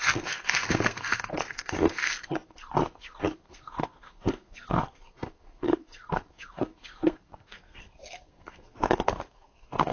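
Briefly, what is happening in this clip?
Small clear ice cubes being bitten and crunched close to a clip-on microphone.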